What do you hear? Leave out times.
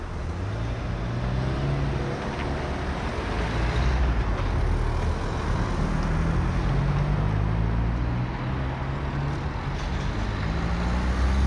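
Passing cars and a light van driving through a roundabout over a continuous traffic rumble. Their engine notes rise and fall in pitch one after another as each vehicle slows, turns and pulls away.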